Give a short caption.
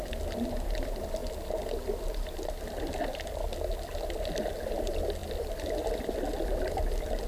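Underwater noise heard through a submerged camera: a steady muffled watery rumble.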